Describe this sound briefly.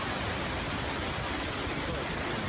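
Waterfalls and river rapids rushing: a steady, even noise of falling water.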